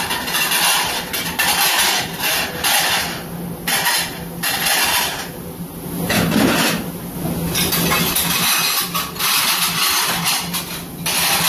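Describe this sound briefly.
Ceramic plates clattering and knocking together as a stack is handled at a stainless steel dish sink, in quick irregular clinks, over a steady low hum.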